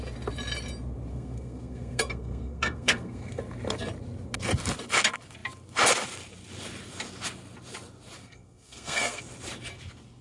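Metal hand tools and car parts clinking and scraping: a scattered series of sharp clinks and knocks, the loudest about six seconds in, with a longer scrape about nine seconds in.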